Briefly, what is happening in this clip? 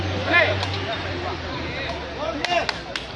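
Spectators shouting and calling out over a steady low hum.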